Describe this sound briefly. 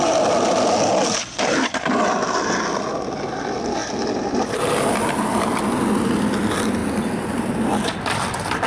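Skateboard wheels rolling on concrete and paving, with a few sharp clacks of the board hitting the ground or a ledge.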